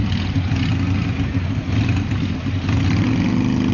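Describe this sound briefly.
A group of cruiser motorcycles running together at close range as they pull away, engines rumbling with revs rising and falling.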